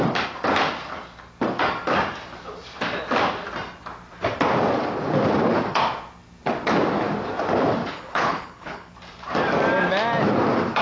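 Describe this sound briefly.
Skateboard riding a wooden mini ramp: wheels rolling over the plywood, broken by a rapid series of sharp clacks and slams as the trucks hit the coping and the board lands back into the transition, on an old camcorder recording.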